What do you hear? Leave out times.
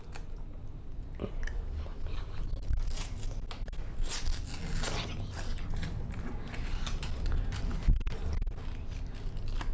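Paper wrapper of a cone ice cream crinkling and tearing as it is peeled off by hand, in an uneven run of crackles.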